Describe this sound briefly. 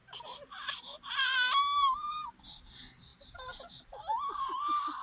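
Nine-month-old baby squealing and laughing in a string of very high-pitched bursts.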